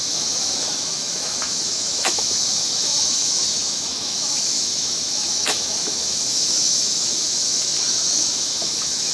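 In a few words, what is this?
fish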